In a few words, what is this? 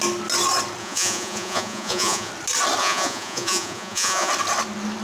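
stirring pan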